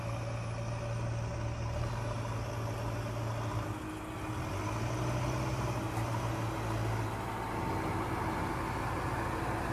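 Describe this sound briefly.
Engine sound of a heavy motor vehicle, dubbed over the toy footage, running steadily.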